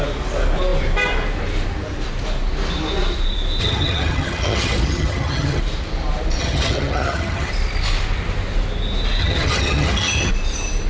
Tanger, Cafe Paris
inside the cafe Paris